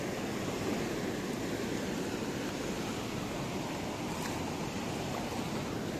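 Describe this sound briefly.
Steady rushing noise of a flowing river, even and unbroken.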